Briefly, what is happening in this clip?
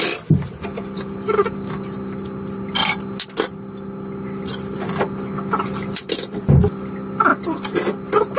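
Scattered clinks and knocks of metal hand tools against a porcelain toilet and floor tiles, a few of them sharp and loud.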